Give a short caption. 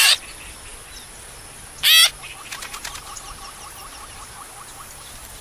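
Nestling bird chicks calling.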